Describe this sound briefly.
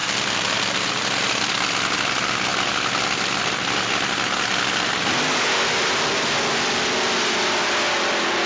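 Drag racing car engine running loud with a harsh, hissy roar.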